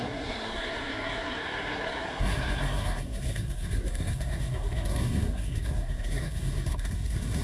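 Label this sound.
car engine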